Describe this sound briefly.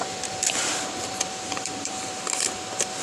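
Scattered light clicks and taps from a smartphone being handled in the hand, irregular.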